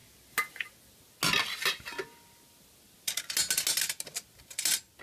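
Aluminium Trangia cook-set parts knocking and clinking against each other as they are handled, a few separate knocks with a brief ring, then a quick run of clinks about three and a half seconds in.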